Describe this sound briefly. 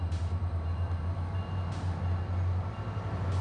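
SunRail bilevel commuter train pulling out of the station and accelerating away: the locomotive's low engine drone rises steadily in pitch under the rumble of the coaches rolling past.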